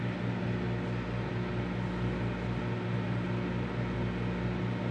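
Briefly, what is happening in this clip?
Microwave oven running: a steady hum with its cooling fan, unchanging throughout.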